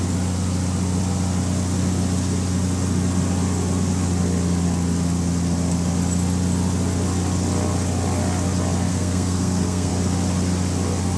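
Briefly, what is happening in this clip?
Light single-engine propeller aircraft's piston engine heard from inside the cockpit, running steadily at low power.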